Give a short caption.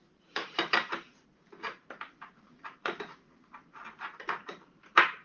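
Hard plastic clicks and knocks as battery packs and their hold-down are pushed and seated in the battery tray of a Losi Super Baja Rey 2.0 RC truck: a quick, irregular series of clacks.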